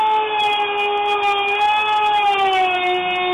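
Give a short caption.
Handheld electric plunge router running at full speed as it mills a groove in a board: a loud, steady high whine whose pitch dips slightly while cutting.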